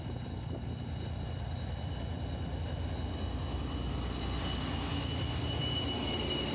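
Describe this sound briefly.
2M62U twin-section diesel locomotive passing slowly at close range, its two-stroke V12 diesel engines running with a deep rumble that grows louder as it draws alongside. A steady high whine sits above the rumble.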